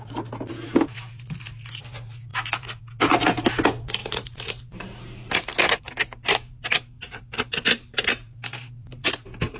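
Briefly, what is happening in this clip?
Irregular clicks, taps and clatter of small plastic and acrylic desk items being picked up, moved and set down on a hard desktop, some in quick runs, over a steady low hum.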